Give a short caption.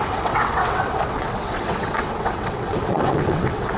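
Car driving over a bumpy dirt track, heard from inside the cabin.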